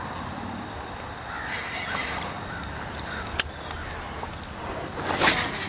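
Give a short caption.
Outdoor bird calls, including harsh caw-like calls, over a steady background.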